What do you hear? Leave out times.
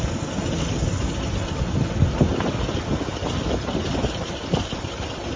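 Wind buffeting the microphone over the low rumble of an open-sided cart driving along a rough gravel track, with irregular knocks and rattles as it goes over bumps.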